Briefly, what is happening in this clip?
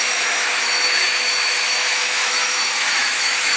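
Pet blow dryer with a hose nozzle running steadily, blowing air onto a wet kitten's fur.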